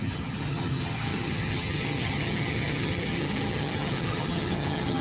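Freight train of covered hopper and tank cars rolling past close by: a steady rumble and clatter of steel wheels on the rails.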